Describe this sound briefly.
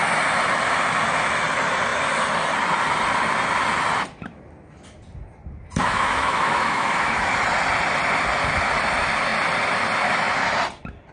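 Handheld gas torch flame hissing steadily while it heats a glass bead onto a steel tip. It burns in three runs, each started with a click.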